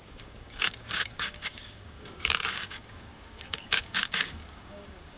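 A fresh cabbage being shredded by hand against a boti blade: crisp crunching cuts come in irregular strokes, with a longer run of cuts about two and a half seconds in and a quick cluster around four seconds.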